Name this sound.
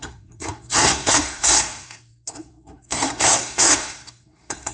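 power ratchet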